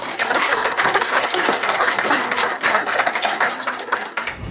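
Audience applauding: dense clapping of many hands that thins and fades out near the end.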